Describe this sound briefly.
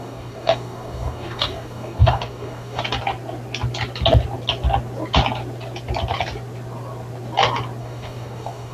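Typing on a computer keyboard.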